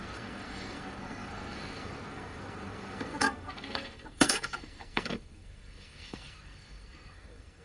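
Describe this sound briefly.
A steady background hum.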